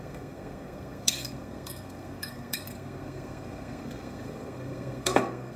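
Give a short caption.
Metal fork clinking and scraping against a ceramic plate while eating, in scattered light strikes.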